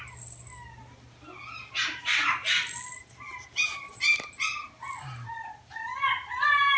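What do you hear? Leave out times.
Chihuahua puppies whimpering and yipping at play.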